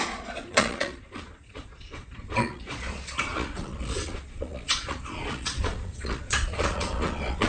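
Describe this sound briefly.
Close-up eating sounds: chewing and slurping of soup, with chopsticks and spoons clicking against bowls many times.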